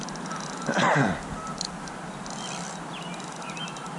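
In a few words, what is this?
animal call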